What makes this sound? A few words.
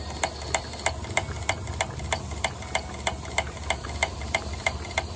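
steam pump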